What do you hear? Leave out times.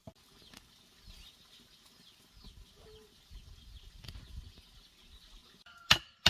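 Hammer blows on a chisel cutting a mortise hole into a green bamboo tube.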